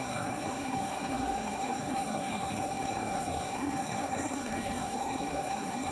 Inside the men's restroom at Haslet Station - the sound of water at the urinals
soundmap international:
social ambiences, topographic field recordings